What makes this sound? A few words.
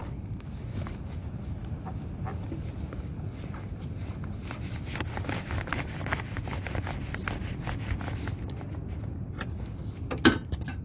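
pliers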